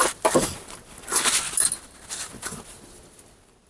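Plastic bags and rubbish rustling and crinkling as a gloved hand rummages through a bin, in several short bursts that die away near the end.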